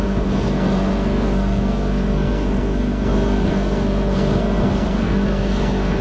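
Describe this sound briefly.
Outboard motor of a small inflatable boat running at a steady, unchanging speed, with water rushing along the hull.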